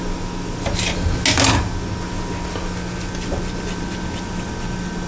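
A kitchen knife clacks sharply once on a granite countertop about one and a half seconds in, with a few faint taps of knife and hands on the stone around it, over a steady background hum.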